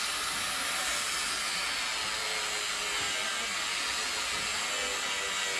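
Handheld electric angle grinder cutting iron with an abrasive disc: a steady grinding noise with a thin high whine over it, running without a break.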